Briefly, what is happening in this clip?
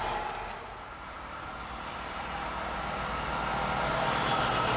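Diesel-hauled trains passing.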